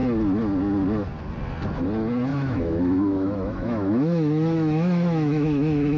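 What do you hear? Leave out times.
Enduro dirt bike engine being ridden hard, its pitch climbing and dropping again and again with throttle and gear changes.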